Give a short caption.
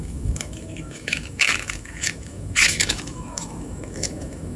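Red craft paper faintly rustling and crackling as fingers fold it into a cone, in a handful of short, scattered crackles.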